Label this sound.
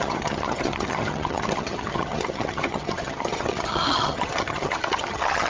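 horse hooves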